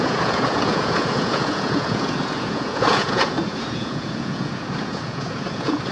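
Steady outdoor background hiss, with two short scratchy bursts just after two and a half seconds in and a fainter one near the end.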